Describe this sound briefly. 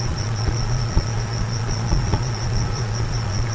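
Steady high-pitched insect trill over a low steady hum.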